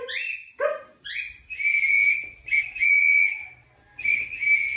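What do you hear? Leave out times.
A small whistle blown in a series of short and longer blasts on one steady high note, several starting with a quick upward slide in pitch. It is a recall signal calling a pet cockatiel back.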